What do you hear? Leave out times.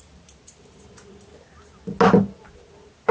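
Small clicks and taps of hand tools and phone parts being handled during a screen repair.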